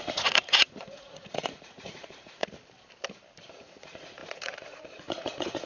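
Scattered sharp pops and clicks from a paintball game, with a cluster in the first second and another near the end, over low rustling and crunching of brush and gravel as the player shifts behind cover.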